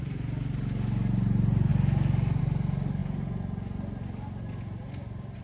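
A motor vehicle's engine passing by, growing to its loudest about one and a half seconds in and then slowly fading.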